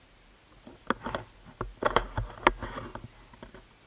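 Golf clubs in a cart bag knocking and clinking together, a quick run of sharp metallic clicks about a second in and again around two seconds in, as a club is drawn from the bag.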